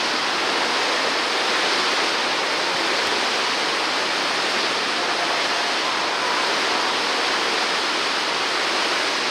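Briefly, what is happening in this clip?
Steady splashing and hubbub of a water polo game in the pool.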